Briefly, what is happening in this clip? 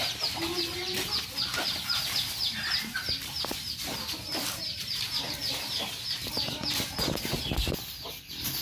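A chicken clucking and squawking while it is handled.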